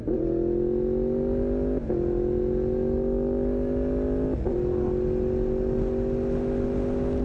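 Yamaha MT-10's crossplane inline-four engine pulling hard under held throttle while being quick-shifted up through the gears without the clutch: four upshifts, each a brief hiccup as the quick shifter cuts the power, the engine note dropping and then climbing again, more slowly in each higher gear. Wind rush grows as speed builds.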